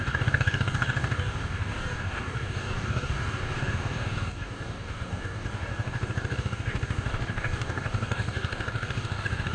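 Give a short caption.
Bajaj Pulsar single-cylinder motorcycle engine running steadily with a fast, even pulse while the bike is ridden along a rough dirt road.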